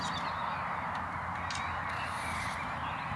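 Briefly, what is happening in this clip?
Open-field ambience with birds calling in the distance, and a few short light clicks from handling the recurve bow and nocking the next arrow between shots.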